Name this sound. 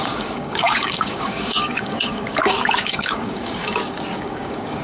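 knife scraping stone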